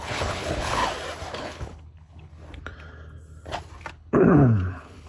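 Rustling and crinkling of a diamond painting canvas under its plastic film as it is turned and smoothed on the desk, for about two seconds. A few faint clicks follow, then a short vocal grunt that falls in pitch.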